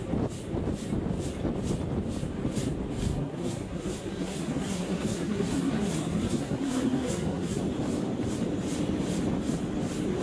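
SBB steam locomotive hauling a train at speed, heard from the carriage right behind it: a rapid, even beat of about four strokes a second over the steady rumble of wheels on the rails.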